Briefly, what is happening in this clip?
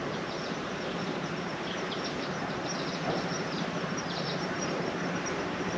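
Steady rain falling in a garden, with crickets chirping in quick high pulses throughout.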